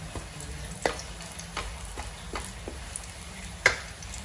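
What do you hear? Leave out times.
Minced garlic and spring onion frying gently in a little oil in a wok. A wooden spatula stirs them, scraping and tapping against the pan in irregular clicks, a few of them louder knocks.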